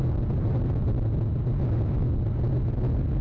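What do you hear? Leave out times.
Steady low rumble, even and unbroken, with no calls heard.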